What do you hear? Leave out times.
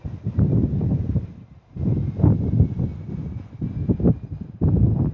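Gusty wind buffeting the microphone, a low rumbling noise that surges and drops in irregular gusts with brief lulls.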